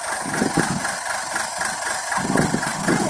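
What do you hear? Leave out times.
Swaraj 744 XT tractor's three-cylinder diesel engine running steadily while the hydraulic tipper raises the loaded trolley bed to dump soil.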